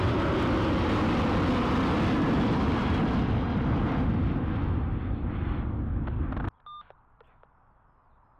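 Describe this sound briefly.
A Boeing 737's twin jet engines at take-off thrust. The sound grows from a distant rumble to a loud roar as the jet climbs out past.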